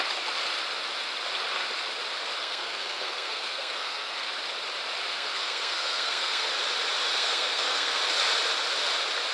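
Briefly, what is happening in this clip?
Sea waves washing against a rocky shore and tide pool: a steady rush of water.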